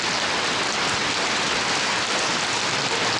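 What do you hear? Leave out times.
A steady, even hiss like falling rain, with a few faint light ticks scattered through it.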